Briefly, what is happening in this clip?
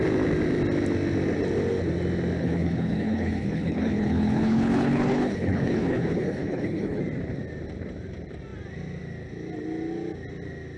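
A 650cc twin-cylinder race motorcycle engine, heard from an onboard camera, revving hard with its pitch climbing again and again through the gears, over a rush of wind.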